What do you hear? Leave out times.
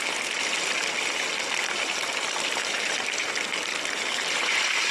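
Chicken drumsticks frying in hot oil.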